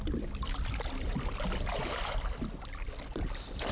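Water splashing and sloshing at the side of a boat as a landed muskie is handled in the landing net, over a low wind rumble on the microphone.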